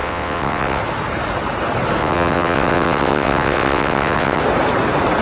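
Ocean surf: small waves breaking and washing over a sandy, rocky shore as a steady rush that swells a little partway through.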